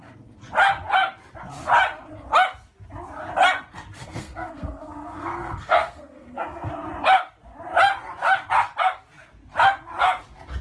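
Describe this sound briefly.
Schnauzers play-fighting: many short, sharp barks in quick runs, with growling in between.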